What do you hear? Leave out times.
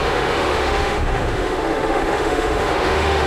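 IFA truck's diesel engine labouring under load in a deep ditch, its revs rising and falling again and again.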